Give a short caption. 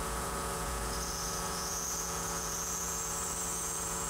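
Milling machine running.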